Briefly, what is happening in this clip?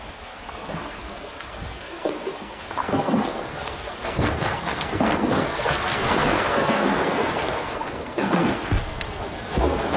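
Kayak paddle strokes dipping and splashing in a river, with water rushing past the hull.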